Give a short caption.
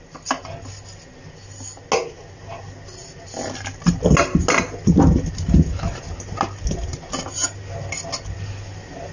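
Potato chunks tipped from a metal pot into a stainless steel bowl.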